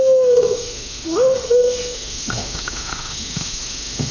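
A small long-haired dog howling in the bath: one long howl ends about half a second in, then a second howl rises and holds for about a second. Under it is the steady hiss of running bath water, with a few knocks and splashes after. The howls come from a shivering dog that dislikes being bathed.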